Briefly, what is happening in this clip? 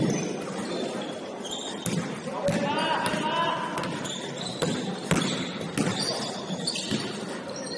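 A basketball bouncing on a hardwood gym court amid players running, with players' voices calling out across the court, all echoing in a large hall.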